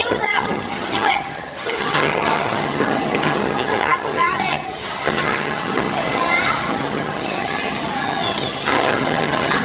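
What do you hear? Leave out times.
Spectators' chatter and children's voices, crossed by several sharp knocks and thuds of hobbyweight combat robots hitting each other and the arena.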